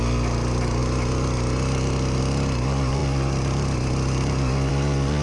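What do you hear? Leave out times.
Small single-cylinder engine of a motorized bicycle running steadily under way.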